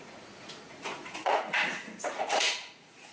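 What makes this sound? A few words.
stroller adapter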